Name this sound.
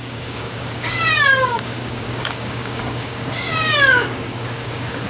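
cat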